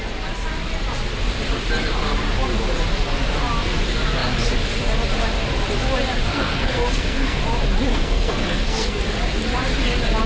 Airport announcements.
Recorded with Soundman OKM + Sony D100
Haarlemmermeer, Noord-Holland, Nederland, 18 September, ~18:00